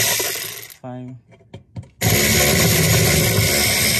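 Cordless electric screwdriver running, backing out screws from a damper motor's mounting. There are two runs: the first stops about half a second in, and the second starts about halfway through and tails off near the end.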